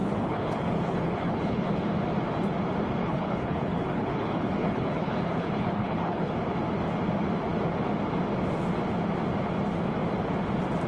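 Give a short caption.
E5 series Shinkansen running at speed through a tunnel, heard from inside the passenger cabin: a loud, steady rumble with a low hum underneath, unchanging throughout.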